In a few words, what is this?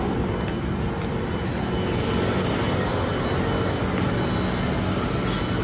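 metro train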